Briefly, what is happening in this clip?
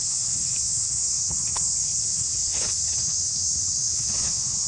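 Insect chorus droning loudly and steadily at a high pitch, with a few faint scattered clicks.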